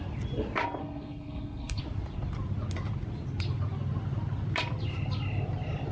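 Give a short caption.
Yard-long beans snapped into pieces by hand.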